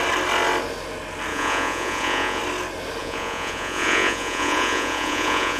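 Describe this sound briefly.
Wood lathe running with a steady motor hum while a spindle gouge cuts a spinning pear-wood spindle, shaping a bell.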